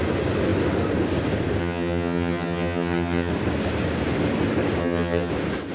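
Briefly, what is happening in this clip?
Norfolk Southern D9-44CW locomotive's Nathan K5LA five-chime horn blowing the grade-crossing signal: two long blasts, a short one.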